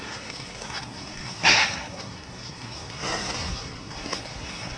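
Steady low rush of wind and water buffeting the microphone, broken by a short loud rushing burst about one and a half seconds in and a softer one around three seconds in.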